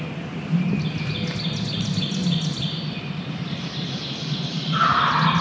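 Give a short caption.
Songbirds singing high, rapid trills in spring woods.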